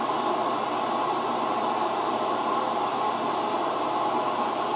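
Propane torch burner firing into a two-brick forge, its flame making a steady, even hiss with the forge running above 2,000 degrees.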